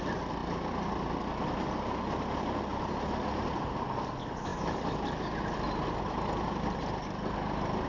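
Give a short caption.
Go-kart engine running continuously under the onboard camera as the kart laps, its pitch rising and falling a little with throttle through the corners.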